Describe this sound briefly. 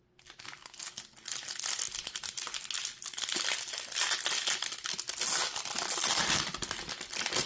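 Clear plastic wrapper of a trading-card hanger pack being torn open and crinkled by hand.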